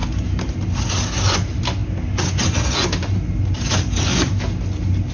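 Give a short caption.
Folding pocket knife slicing through corrugated cardboard, a string of short scraping cuts and cardboard rustles, with a blade that is not freshly sharpened.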